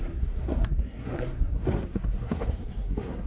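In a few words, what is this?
footsteps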